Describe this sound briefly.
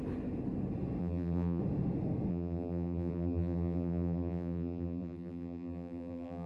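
Steady machinery rumble on a ship's mooring deck, with a steady hum that cuts in and out several times.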